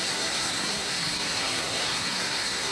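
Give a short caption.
Shampoo-bowl hand sprayer running, water spraying onto hair and into the sink basin as conditioner is rinsed out: a steady, even rush of water.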